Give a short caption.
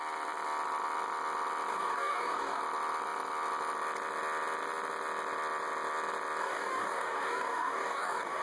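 Small two-stroke petrol engine of an HPI Baja 5T 1/5-scale RC truck idling.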